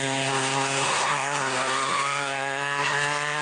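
Racing kart engines running at high revs as a pack of karts goes by, the pitch wavering up and down.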